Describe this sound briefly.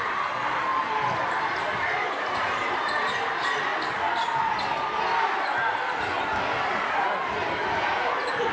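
Live basketball game sound in a gym: a crowd of spectators shouting and cheering over the players, with a ball bouncing on the hardwood court.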